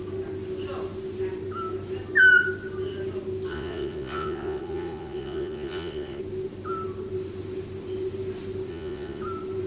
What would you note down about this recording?
greece, monodendri, evening, scops owl, voices